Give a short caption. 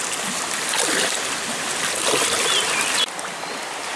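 Shallow river water flowing steadily over stones.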